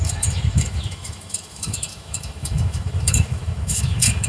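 Light, irregular metallic clicks and taps from stainless-steel camping stove parts being handled and fitted together by hand, the sharpest two about three and four seconds in, over a low rumble.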